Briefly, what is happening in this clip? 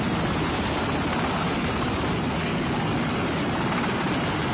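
MH-60 Seahawk helicopter hovering close by: loud, steady rotor and turbine noise.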